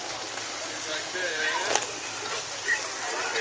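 Indistinct voices of people talking in the background, with a few sharp clicks near the end.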